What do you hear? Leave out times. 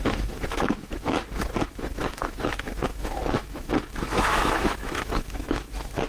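Crushed and shaved ice being chewed close to the microphone.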